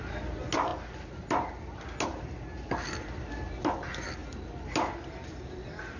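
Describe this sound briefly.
Heavy axe-like cleaver chopping snapper into pieces on a wooden log chopping block: about a dozen sharp chops at an uneven pace, with short pauses between them.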